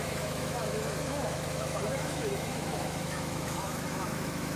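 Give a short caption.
Busy workshop background of indistinct voices over a steady low hum.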